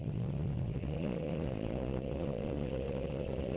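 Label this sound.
motorboat engine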